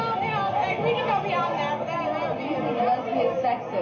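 Speech only: voices talking, overlapping one another.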